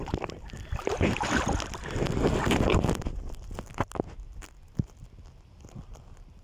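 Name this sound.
wading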